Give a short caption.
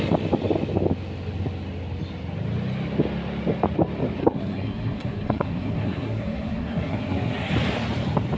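Motorcycle engine running while riding at road speed, with wind buffeting the microphone.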